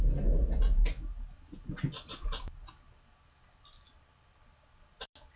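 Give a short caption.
Chewing and wet mouth clicks from eating a jelly bean, in scattered clusters.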